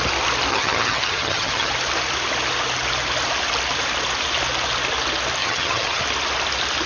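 Small woodland creek running over flat rock ledges: a steady trickle and rush of water.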